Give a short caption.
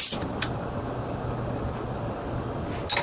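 Metal measuring spoons clicking and clinking against a small bowl.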